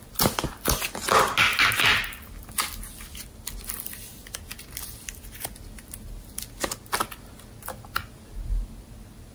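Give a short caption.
Fingers prying soft clay out of the cups of a plastic palette tray.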